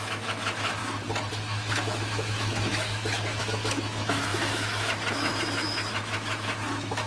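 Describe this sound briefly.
Automatic wire-harness crimping and housing-inserting machine running, with a steady low hum from its vibratory bowl feeder and the rattle of plastic connector housings in the bowl.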